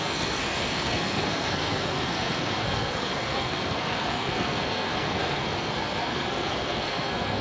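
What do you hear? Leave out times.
Steady rush of wind on a GoPro Hero 9's microphone from a road bike ride at speed on asphalt.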